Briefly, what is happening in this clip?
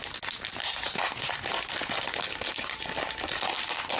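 Foil wrapper of an Upper Deck MVP hockey card pack crinkling and tearing as it is opened by hand: a dense, irregular run of sharp crackles.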